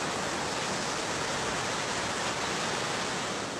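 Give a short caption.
Ocean surf.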